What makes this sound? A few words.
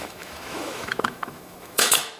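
pin nailer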